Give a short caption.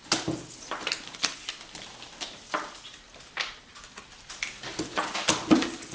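Playing cards handled at a table: a string of light, irregular taps and clicks.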